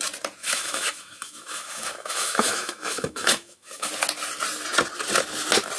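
Patterned cardstock being bent and pressed into a paper box: rustling and crinkling with sharp little snaps and clicks, the loudest about halfway through and again near the end.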